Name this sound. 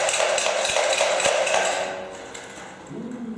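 spinning top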